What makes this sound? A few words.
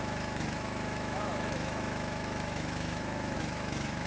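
log splitter engine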